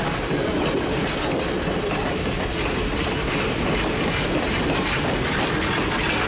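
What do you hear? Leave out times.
Valley Railroad #40, a 1920 ALCO 2-8-2 Mikado steam locomotive, going past with its train.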